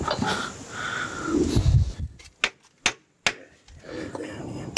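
Small hammer tapping a block of wood laid on a locomotive steam chest, to seat the chest down on its gasket. After some handling noise and a dull thump, five sharp taps come: three close together, then two more after a short pause.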